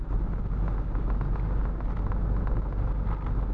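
VW 8-150 truck's diesel engine running at a steady cruise, a continuous low drone heard from inside the cab, with the hiss of tyres on a rain-soaked road and faint scattered ticks.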